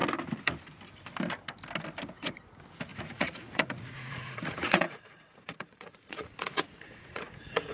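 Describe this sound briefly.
Irregular clicks, knocks and rustles of a hand-held phone being moved and handled, with knocks on wooden pier boards.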